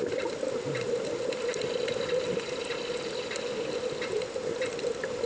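Underwater ambience picked up by a submerged camera: a steady muffled wash of water, with scattered faint sharp clicks.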